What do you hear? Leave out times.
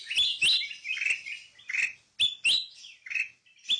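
Several kutilang emas (ruby-throated bulbuls) calling noisily.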